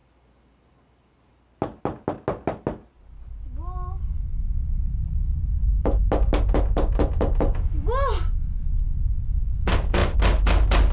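Rapid knocking on a door in three bursts, about five knocks a second, with a child's short cries between the bursts. A deep low rumble swells in about three seconds in and keeps building under the knocking.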